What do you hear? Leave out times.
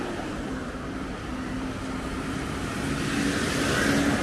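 Road traffic on a city street: a steady hum of engines and tyres.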